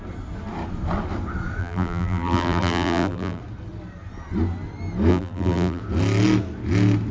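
Monster truck engine revving hard as the truck climbs over a stack of crushed cars, then blipping up and down in about five quick bursts.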